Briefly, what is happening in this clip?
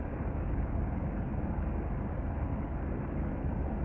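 Double-decker bus in motion, heard from inside on the upper deck: steady engine and road noise.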